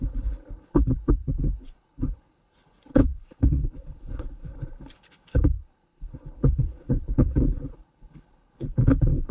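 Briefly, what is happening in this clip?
Carbon fibre cloth being pressed and smoothed by hand into a mould on a workbench: irregular bursts of dull rubbing and handling noise, broken by short sharp clicks and knocks.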